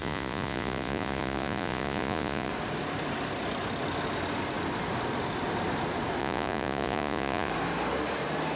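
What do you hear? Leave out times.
Diesel engines of vintage and modern farm tractors running as they drive past one after another, some accelerating.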